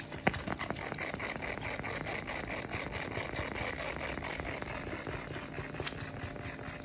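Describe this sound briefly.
Goat kid suckling milk from a baby-bottle nipple: faint, rhythmic sucking, with a few sharper clicks.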